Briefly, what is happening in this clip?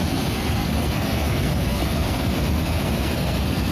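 Water rushing through the open sluice gate of a river barrage, a loud, steady rush of churning white water.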